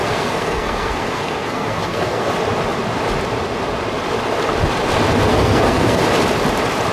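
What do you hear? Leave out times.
Water washing against the rocks of a shoreline grotto, heard as a steady rushing mixed with wind on the microphone.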